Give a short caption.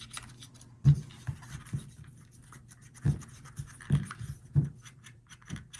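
A wooden-stick cotton swab scrubbing inside a remote control's battery compartment, mopping up leaked-battery corrosion from the contacts. It makes irregular faint scratching and scraping, with a few soft knocks as the remote and swab are handled.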